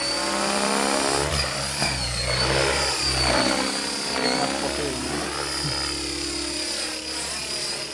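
Electric Outrage 550 RC helicopter in flight: the whine of its motor and rotors, rising and falling in pitch again and again as it manoeuvres.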